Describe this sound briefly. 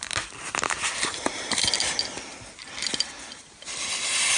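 Vinyl water wing crinkling and rustling as it is handled and fills out.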